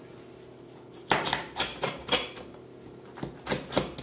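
A knife cutting into the crisp, browned cheese crust of a baked stuffed pizza in its pan: a run of sharp crunching clicks, starting about a second in and coming again in a second cluster near the end.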